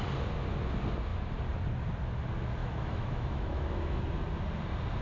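Honda ADV160 scooter's single-cylinder engine running at a steady cruise, a constant low drone under a rush of wind and road noise.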